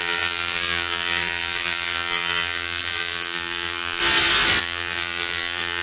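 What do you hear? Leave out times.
Electric pet hair clippers buzzing steadily as they trim a dog's fur.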